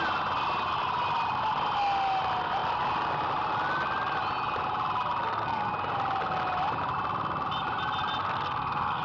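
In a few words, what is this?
siren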